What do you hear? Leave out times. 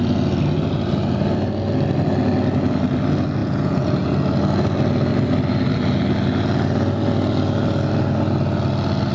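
Engine of a lifted Ford pickup on tractor tires, running steadily as the truck crawls through a water-filled mud pit. Its pitch rises and falls only a little.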